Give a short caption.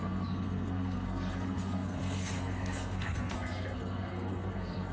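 Husky puppies licking and nudging an empty food bowl on a tiled floor.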